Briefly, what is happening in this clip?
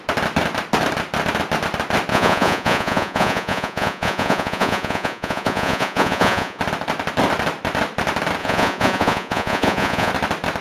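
A long string of firecrackers going off in a rapid, unbroken crackle of loud bangs.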